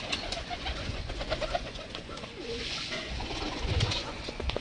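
A flock of domestic pigeons cooing softly as they feed, with many small clicks of beaks pecking seeds off concrete. A few low thumps come about four seconds in.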